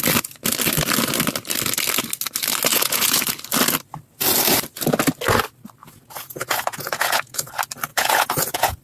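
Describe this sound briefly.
Crinkling and rustling of plastic packaging as a stack of perler-bead keychains is handled, with the metal key rings clinking.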